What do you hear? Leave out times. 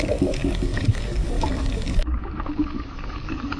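Underwater sound heard through an action camera's waterproof housing: a steady rush of water with scattered crackling clicks.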